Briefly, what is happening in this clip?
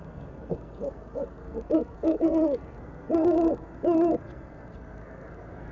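A pair of great horned owls hooting back and forth: the nesting female and the male calling in turn. There are four bouts of several deep hoots each, over a steady low background hum.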